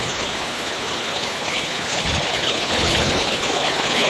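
Steady outdoor background hiss, broken by a couple of brief low rumbles of wind on the microphone a little past halfway.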